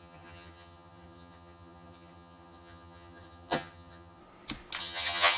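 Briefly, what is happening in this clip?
Trading cards being handled on a tabletop, faint, with a few soft knocks as the stack is set down.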